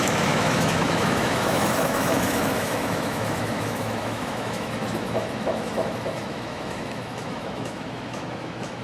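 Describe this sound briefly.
Building-site noise.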